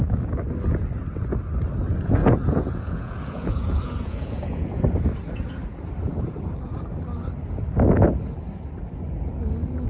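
Wind buffeting a handheld phone's microphone, a steady low rumble, with city street traffic going by. Two short bursts of talking stand out, about two and a half seconds in and again near the end.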